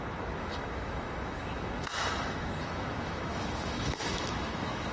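Two sharp slaps of folded paper ddakji tiles thrown down hard onto stone paving, about two seconds apart, each throw trying to flip the other player's tile over.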